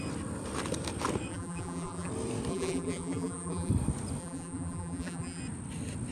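Handheld metal-detecting pinpointer being worked through a dug hole and the surrounding grass, giving a few short, faint beeps over rustling and scraping of soil and grass. A few clicks come about a second in and a dull knock about four seconds in, over a steady high-pitched whine.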